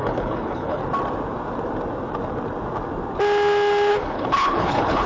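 A car horn sounds once, for just under a second, about three seconds in. Steady engine and road noise from the driving car runs under it.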